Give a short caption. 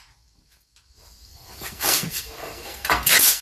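Porter-Cable pneumatic nail gun firing into the wooden frame of a box spring: several sharp cracks at uneven intervals.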